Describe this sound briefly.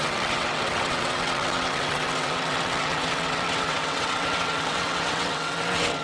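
BMW 5 Series sedan engine making a dyno pull on a chassis dyno.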